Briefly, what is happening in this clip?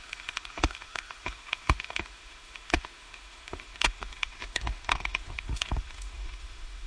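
Irregular clicks and knocks over a low wind rumble during a zipline ride.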